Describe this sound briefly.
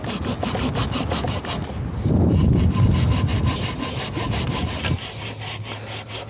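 Hand saw crosscutting a block of split wood, a rapid, even rhythm of rasping strokes as the cut is worked in from the outside faces.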